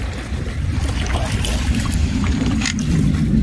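Wind buffeting the microphone in a loud, ragged low rumble, over the wash of small waves against sea rocks.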